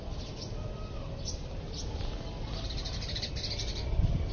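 Birds chirping: single short high calls about a second and a half and two seconds in, then a quick run of chirps around three seconds in, over a steady low rumble that swells briefly near the end.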